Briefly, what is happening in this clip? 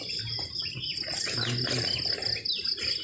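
Steady high chirring of crickets, with irregular knocks and rustles as cut sugarcane stalks are handled and sorted by hand.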